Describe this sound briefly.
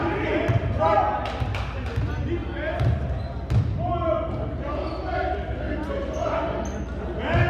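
Basketball bouncing on a hardwood gym floor during play, with voices of players and spectators through the whole stretch, echoing in a large hall.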